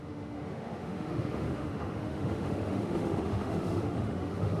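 A city tram passing close by on street rails, its running noise growing louder as it draws alongside. There is one sharp click near the end.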